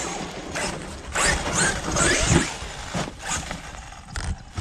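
Electric RC monster truck's motor whining up in short, repeated bursts as it accelerates away over dirt, with knocks and crunches from the chassis and tyres.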